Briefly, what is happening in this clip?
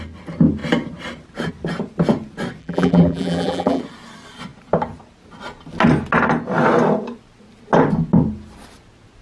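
Knocks and clunks of an old hand-pump sprayer's metal parts and wooden handle being handled on a wooden bench, with scraping and rubbing as the plunger rod is drawn out of the pump barrel.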